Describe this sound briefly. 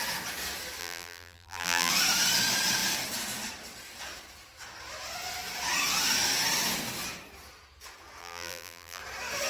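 The electric motor and gear drive of a 1990 Kyosho Double Dare RC monster truck whining in repeated bursts of throttle. The pitch rises with each acceleration, with brief pauses between runs.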